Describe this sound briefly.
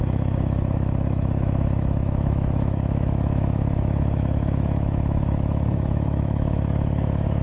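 1920 Douglas flat-tank motorcycle's flat-twin engine running at a steady, even pace.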